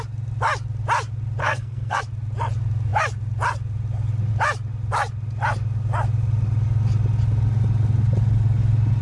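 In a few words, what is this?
UTV, dog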